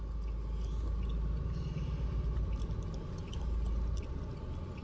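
Steady low rumble of engine and road noise inside the cabin of a Mahindra Scorpio S11 SUV on the move.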